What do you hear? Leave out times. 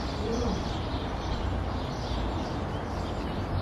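Train Jaune electric railcar, fed at 850 V DC from a third rail, approaching slowly.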